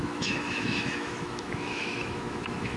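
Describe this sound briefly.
Footsteps and handling knocks from a handheld camera being carried while walking.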